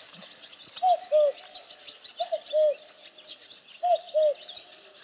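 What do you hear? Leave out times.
Cupped-hand whistle: a man blowing into his cupped hands to make low, dove-like hooting coos.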